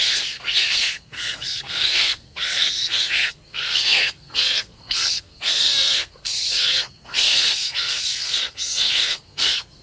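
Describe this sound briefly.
Mongoose calling: a continuous run of harsh, hiss-like chattering calls, one after another with brief gaps between them.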